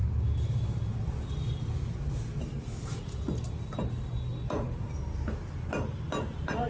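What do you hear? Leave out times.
Heavy butcher's cleaver chopping mutton on a wooden block.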